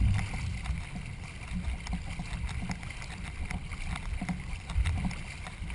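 Canoe paddling: paddle blades stroking and splashing in the water in an uneven run of short strokes, over a steady low rumble.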